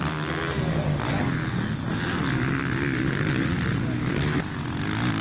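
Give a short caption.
Motocross bikes on track, engines revving up and down as they power through corners and past close by, with the pitch rising and falling again and again.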